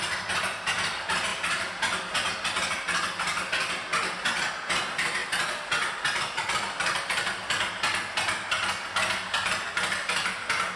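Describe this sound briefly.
Honda VTX 1300R's V-twin engine idling through aftermarket Vance & Hines exhaust pipes, a loud, steady pulsing beat.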